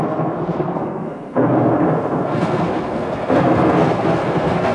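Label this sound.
thunderstorm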